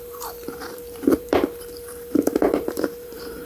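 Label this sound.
clay eating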